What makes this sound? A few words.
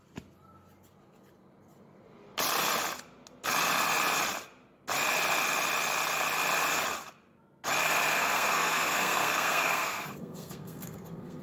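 food chopper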